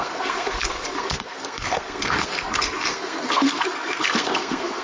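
Shallow river water running, with repeated short splashes and knocks.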